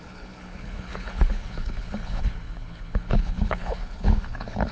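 Jet ski engine running with a steady low hum. From about half a second in, a rapid series of sharp thumps and splashes from the hull and water slapping.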